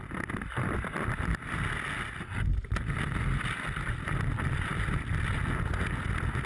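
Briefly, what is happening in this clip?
Skis on snow, heard from a camera on the ski tip.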